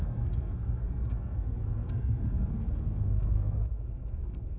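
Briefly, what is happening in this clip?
Steady low rumble of a moving car's road and engine noise, heard inside the cabin.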